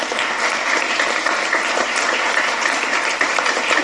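Audience applause: many people clapping steadily in a small room after a presentation ends.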